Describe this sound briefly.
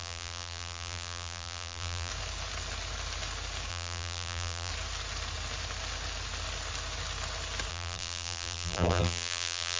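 Sliced bell peppers and onions sizzling in a nonstick frying pan as a wooden spatula stirs them.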